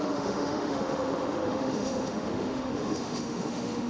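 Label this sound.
train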